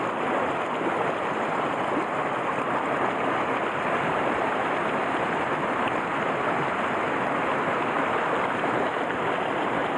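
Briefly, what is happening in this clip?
A narrow mountain stream rushing steadily over rocks and small cascades.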